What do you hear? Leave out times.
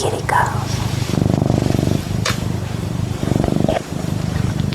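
Ragdoll cat purring close to the microphone while snuggled against a person's chest.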